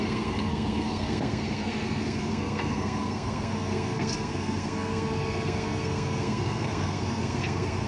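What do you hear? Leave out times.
Hitachi amphibious excavator's diesel engine running steadily under load as the pontoon-tracked machine crawls through the channel, with a few sharp knocks now and then.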